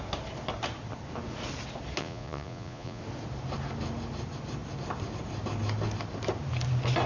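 Pencil drawing a line along a speed square on painted metal valley flashing, with faint scraping and light clicks of the square on the panel. A low hum comes up in the second half.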